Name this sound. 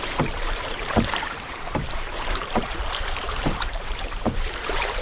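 kayak hull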